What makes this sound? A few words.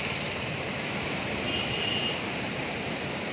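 river water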